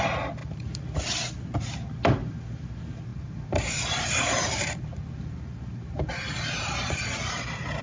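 Marker tip rubbing across paper in several separate strokes as it traces around a roll of painter's tape, with one sharp tap about two and a half seconds in.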